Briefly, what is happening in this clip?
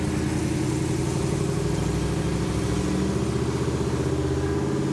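Old Divco milk truck on the move, heard from inside its cab.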